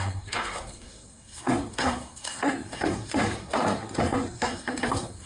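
Wooden spatula stirring wet grated cucumber in a non-stick kadai, making soft, irregular knocks and scrapes against the pan, about one or two a second.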